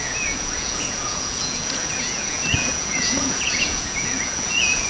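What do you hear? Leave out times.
Rainforest insect chorus: a steady high-pitched insect trill.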